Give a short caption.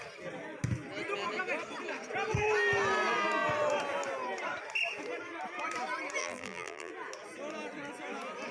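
Crowd of spectators chattering and calling out, many voices overlapping.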